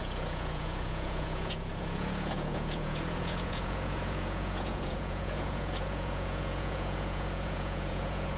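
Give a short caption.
Tractor engine running steadily under way, its low note shifting slightly.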